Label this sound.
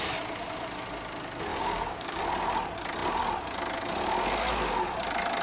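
car engine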